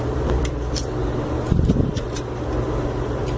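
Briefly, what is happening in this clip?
A steady low hum, with a few faint clicks and taps of tweezers and thread against the metal of an overlock machine as its looper is threaded by hand.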